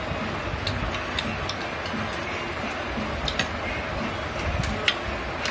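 Eating noises: scattered, irregular small clicks and ticks as fried batter balls (punugulu) are eaten by hand from steel plates, over a steady low background hum.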